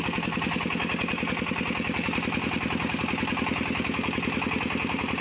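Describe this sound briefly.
Single-cylinder diesel engine of a homemade rice-huller vehicle running steadily at an even beat while the vehicle drives slowly.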